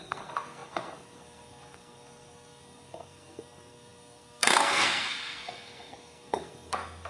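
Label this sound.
rivet gun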